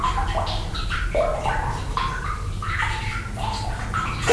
Meyersche Stollen, Aarau, Schweiz - Water with train in Meyersche Stollen
Third recording of the water, this time the trains of the main station above this old tunnel are audible (binaural).
Aarau, Switzerland